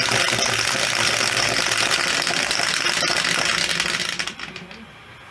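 Two dice rattling fast inside the clear plastic dome of an automatic dice shaker, a steady buzzing clatter with many small clicks, which stops about four and a half seconds in.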